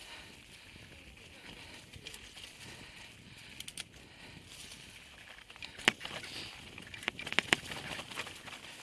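Mountain bike descending a rocky dirt trail: a steady rolling hiss of the tyres on dirt and stones. Sharp clacks and rattles come as the bike hits rocks, the loudest in a cluster past the middle.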